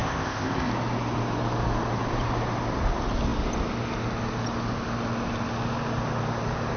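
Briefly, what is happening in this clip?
Motorboat engine running with a steady low hum as the boat passes, under a haze of wind and water noise.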